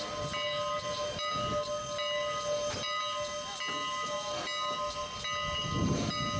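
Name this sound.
steam locomotive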